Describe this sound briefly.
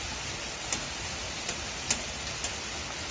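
Heavy rain pouring down steadily with a hiss, broken by scattered sharp ticks at irregular intervals.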